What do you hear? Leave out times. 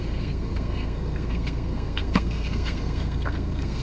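Steady low hum inside a stationary car, with faint chewing and a couple of small clicks.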